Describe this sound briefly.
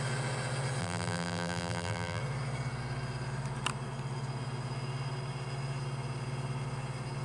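A lathe-mounted tool post grinder and the lathe run steadily, a motor hum with a whine, as the grinding wheel works a practice cam blank into shape.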